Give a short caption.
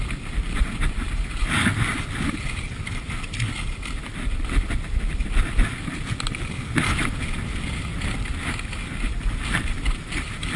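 Skis sliding over packed, groomed snow with a steady rushing hiss and wind buffeting the camera microphone.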